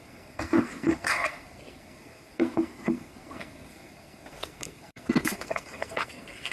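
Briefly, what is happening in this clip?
Hands fitting and handling the stiff printed board pieces of a 3D puzzle model house on a tabletop: scraping, rubbing and clicking in a few short bursts, with scattered light taps between them.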